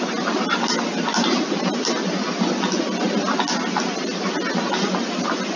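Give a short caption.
A handful of faint, irregular clicks from a stylus tapping a tablet screen during handwriting, over near-silent room tone.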